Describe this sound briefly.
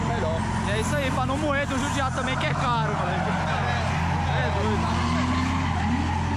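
Turbocharged BMW 328's engine running steadily at idle, with repeated short tyre squeals from a car drifting through the whole stretch.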